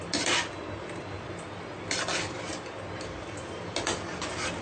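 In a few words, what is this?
spatula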